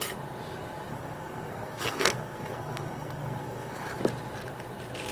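Wooden sand-casting flask being pulled apart by hand: a few short scrapes and knocks of wood and packed sand, the loudest cluster about two seconds in, over a steady low hum.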